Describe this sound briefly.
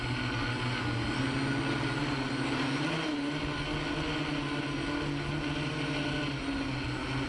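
Home-built MikroKopter Hexa hexacopter's six electric motors and propellers droning, heard close up from a camera fixed to the frame.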